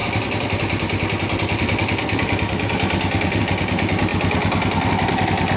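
Yamaha Sirius RC's single-cylinder four-stroke engine running steadily and very noisily. The mechanic puts the noise down to the engine running out of oil and a badly scored piston skirt and cylinder.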